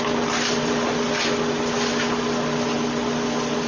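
A steady low hum in a small room, with a few faint rustles of paper being handled in the first second and a half.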